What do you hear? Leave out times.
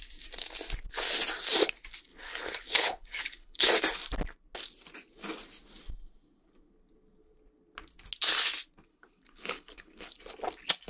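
Loud, close-miked crunching and chewing of a crisp, seasoned fried chicken drumstick (BHC Bburinkle chicken), the coated skin crackling sharply with each bite.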